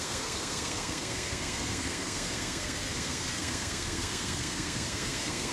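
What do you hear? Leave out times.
Partly frozen mountain stream running over rocks and ice, a steady, even rush of water.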